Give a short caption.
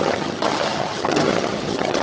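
Many fireworks and firecrackers going off, a steady run of sharp bangs and crackles.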